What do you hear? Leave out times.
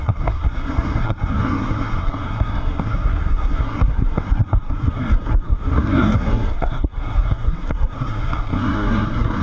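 Dirt bike engine under way on a dirt trail, its pitch climbing and dropping several times as the rider opens and closes the throttle.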